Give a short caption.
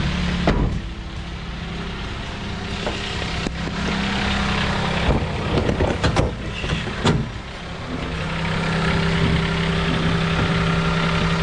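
Daihatsu Hijet Cargo's three-cylinder engine idling steadily.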